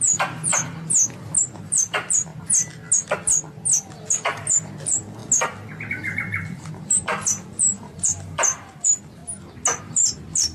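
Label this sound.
squirrel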